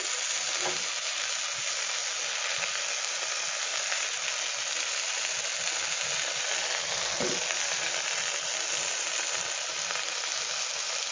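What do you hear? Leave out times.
Grated cassava sizzling in hot mustard oil in a metal kadai, a steel spatula scraping and tapping the pan as it is stirred.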